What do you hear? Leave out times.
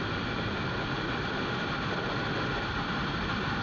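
Kawasaki Ninja 300 parallel-twin engine running at a steady cruising speed, mixed with wind rushing over the microphone.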